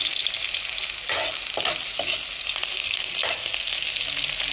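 Steady sizzling hiss of food frying, with small crackles and two sharp knocks, one a little over a second in and the other about two seconds later.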